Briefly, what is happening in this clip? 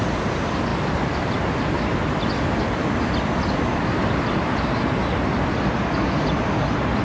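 Steady outdoor ambience: a constant rush of background noise.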